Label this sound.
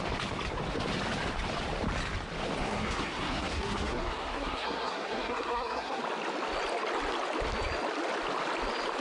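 river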